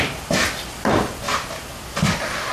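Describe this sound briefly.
Irregular metallic clinks and knocks of hand tools and engine parts being handled.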